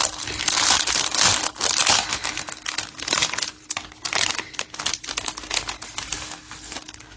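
Clear plastic sachet crinkling as it is opened and handled, with paper die-cuts rustling as they are slid out. Irregular crackles, busiest in the first couple of seconds and thinning out towards the end.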